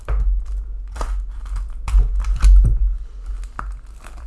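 Plastic shrink-wrap being slit with a knife and peeled off a booklet package, crinkling and tearing in short irregular crackles. The loudest crackles come around the middle, along with a dull bump from handling the package.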